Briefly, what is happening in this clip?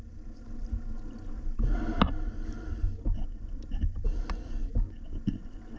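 Water sloshing and splashing against a camera held at the river surface, with sharp splashes a few times over a steady low rumble.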